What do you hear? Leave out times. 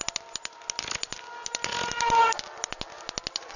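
A wooden mallet tapping a chisel into the soft top of a palm trunk.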